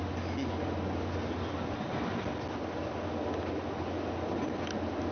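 Running noise inside a moving passenger train carriage: a steady low hum under an even rumble.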